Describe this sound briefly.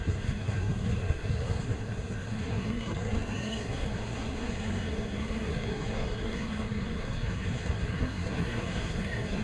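Intermodal double-stack train's well cars rolling past close by: a steady rumble and clatter of steel wheels on the rails.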